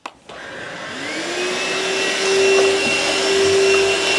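Lightweight budget vacuum cleaner switched on about half a second in, its motor whine rising in pitch as it spins up, then running steadily.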